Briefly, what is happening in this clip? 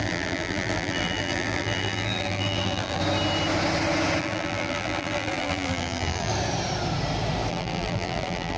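Large Fendt tractor diesel engines running hard under load in deep mud.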